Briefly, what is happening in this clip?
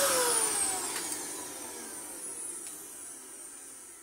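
Dyson DC24 upright vacuum cleaner's motor running at full speed with a steady high whine.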